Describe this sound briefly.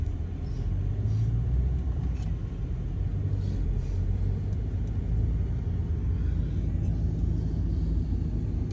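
Car driving along a winding road, heard inside the cabin: a steady low rumble of engine and tyres.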